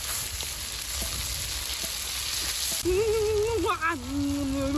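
Food frying in a metal wok over a wood fire, a steady high sizzle. From about three seconds in, a person's wordless voice comes over it: a held, wavering vocal sound with no words.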